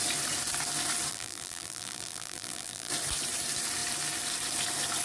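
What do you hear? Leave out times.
Steady hum.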